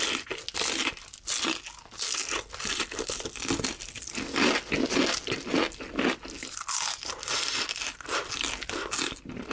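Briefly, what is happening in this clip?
Close-miked chewing of crispy fried chicken: a dense run of crunches from the crackling coating, continuing throughout.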